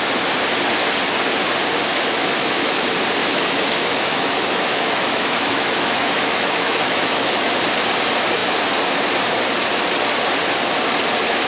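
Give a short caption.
Steady rushing of water spilling through the base and seams of a river navigation lock's steel gates.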